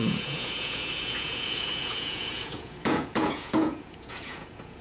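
A steady hiss like running water that stops about two and a half seconds in, followed by three sharp knocks in quick succession.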